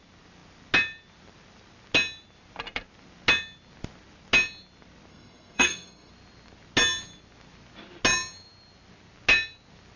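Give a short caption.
Hand hammer striking red-hot wrought iron on an anvil, each blow ringing briefly: forging an iron bar into a flat skelp for a rifle barrel.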